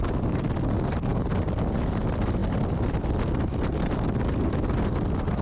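Wind buffeting the microphone: a steady, loud rumbling rush with no pitch to it, strongest in the low end.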